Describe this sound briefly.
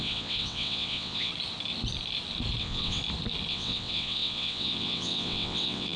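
Dense chorus of insects trilling steadily at a high pitch, with a regular series of short, higher chirps repeating above it.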